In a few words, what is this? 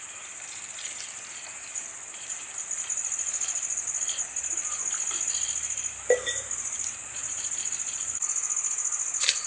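frying food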